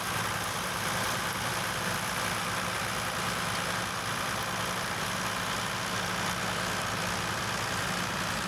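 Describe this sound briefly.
Ford 7840 tractor's six-cylinder diesel engine running steadily while pulling a plough through stubble, as the tractor drives past.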